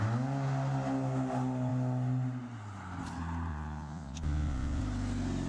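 Honda Accord with an aftermarket Tsudo dual race exhaust accelerating away: the engine note climbs, holds, then drops off. About two-thirds of the way through the sound cuts to a deeper, steady exhaust drone as the car runs close by, rising briefly and easing again near the end.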